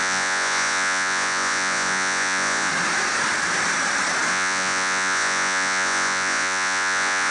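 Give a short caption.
Air-driven cartridge spray gun hissing steadily as it atomises hybrid polyurea bed liner onto a truck bed, driven by compressed air from the hose.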